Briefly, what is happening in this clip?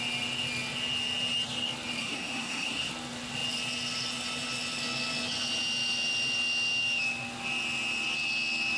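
Homemade CNC milling machine's spindle and end mill cutting a part under flood coolant: a steady high whine over cutting noise, shifting in pitch and level as the tool moves along its path.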